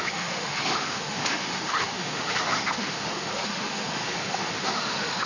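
Steady outdoor background hiss with a few faint, short clicks and squeaks scattered through it.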